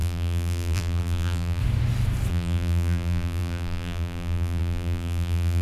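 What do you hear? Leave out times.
Outdoor backyard ambience.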